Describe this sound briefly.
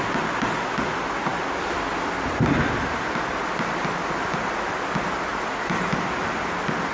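Light irregular tapping and ticking of a stylus on the glass surface of an interactive display board while handwriting.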